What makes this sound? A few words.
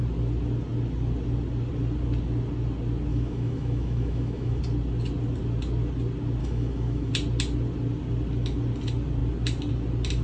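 sensor board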